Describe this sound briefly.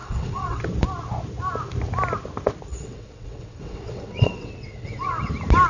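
Birds calling.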